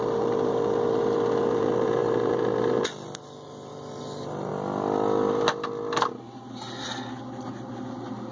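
Electric desoldering gun's built-in vacuum pump running with a steady whine as it sucks solder off a capacitor lead, cutting off about two and a half seconds in. It winds up again, then stops with a couple of clicks about six seconds in.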